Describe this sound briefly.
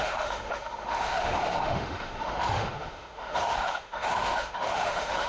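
WLtoys 144001 1/14 RC buggy's brushed electric motor and geared drivetrain whining as it drives, heard close from a camera mounted on the car. The whine swells and fades with the throttle and cuts out briefly several times, over a rattling hiss from the tyres and chassis on rough, leaf-covered ground.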